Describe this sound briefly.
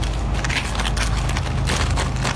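Plastic snack wrappers crinkling and crackling as macaques grab and pull at the wrapped cakes, many quick sharp crackles.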